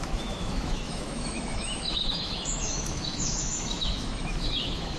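Songbirds calling in short, high, whistled phrases about once a second, several of them dropping in pitch, over a steady outdoor background hiss.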